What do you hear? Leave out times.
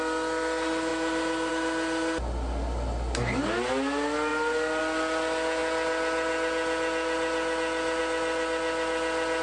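DeWalt DW735 thickness planer with its original three-knife cutterhead running with a loud, high whine, mixed with a shop vacuum pulling chips from its dust port.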